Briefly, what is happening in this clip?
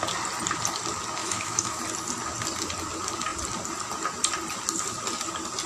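Bread-and-aval vadai patties sizzling and crackling as they deep-fry in hot oil.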